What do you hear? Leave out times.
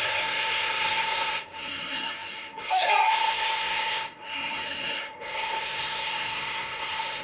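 Air blown by mouth into a plastic beach ball's valve to inflate it.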